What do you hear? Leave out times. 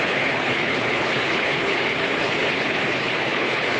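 A steady, even hiss with no single event standing out.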